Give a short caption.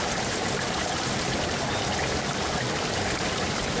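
Steady rush of a fast-flowing mountain river, with a few faint light clicks over it.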